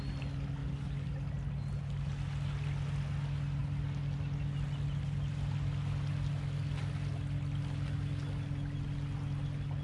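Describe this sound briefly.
Steady low motor hum over the faint wash of small waves at the water's edge.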